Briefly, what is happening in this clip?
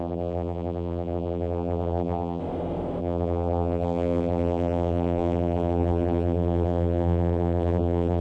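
Honda PCX 125 scooter's single-cylinder four-stroke engine running under way, heard from a microphone in the rider's front pocket.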